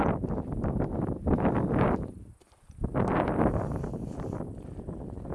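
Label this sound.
footsteps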